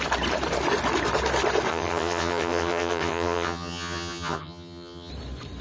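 Splashing and sloshing of muddy water as a small plastic toy truck is swished through it and washed by hand. The splashing runs hard for about four and a half seconds, then drops to a few lighter splashes.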